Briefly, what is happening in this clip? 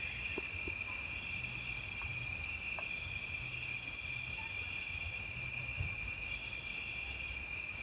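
Crickets chirping at night.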